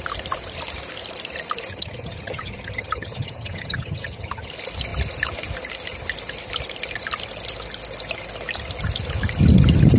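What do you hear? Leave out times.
Small shallow stream trickling and babbling over stones: a steady water sound full of small splashes.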